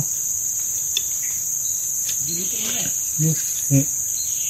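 Steady, high-pitched drone of a forest insect chorus, unbroken throughout, with two brief low sounds about three and a half and four seconds in.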